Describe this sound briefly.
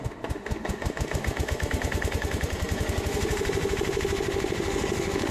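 Lister-type diesel engine of an irrigation pump set being hand-cranked and starting.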